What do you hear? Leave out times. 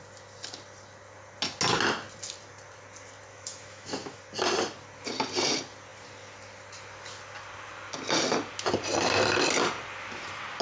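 Kitchen knife slicing chillies and garlic on a round wooden chopping board.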